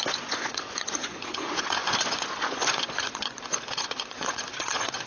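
Bent metal wire clip of a military holster clicking and rattling against the holster's hard shell as the hood is taken off: a run of small, irregular clicks.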